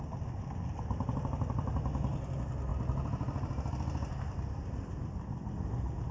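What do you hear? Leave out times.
Single-cylinder engine of a 1939 Red Panther Model 40 motorcycle running as the bike rides slowly.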